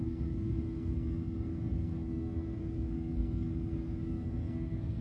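Boeing 737-800's CFM56-7B fan engines at high thrust heard from inside the cabin: a steady buzzsaw drone of several fixed tones over a low rumble.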